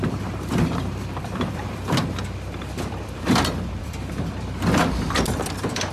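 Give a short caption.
McCormick IH 46 square hay baler running and baling hay.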